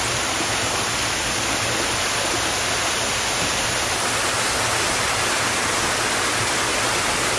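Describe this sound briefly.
Steady rush of water from a waterfall.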